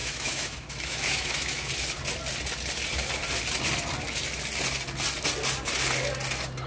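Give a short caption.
Aluminium foil crinkling and crackling as it is folded and pressed around a large whole fish, in dense irregular crackles throughout, over a steady low hum.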